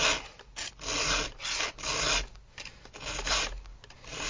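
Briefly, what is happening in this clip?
Round chainsaw file rasping across the cutters of a 3/8-pitch saw chain on a Stihl MS661, in a series of separate push strokes with short pauses between them, as the cutters are hand-sharpened.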